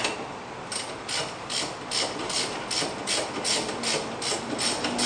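Ratchet wrench clicking in quick, even strokes, about three a second, as it runs down the 18 mm caliper mounting-bracket bolts on a disc brake. A single sharp metal click comes right at the start.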